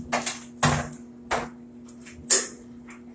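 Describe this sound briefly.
Sharp clicks and knocks of hard plastic and sheet metal as the top panel of a top-load washer is worked loose by hand and lifted.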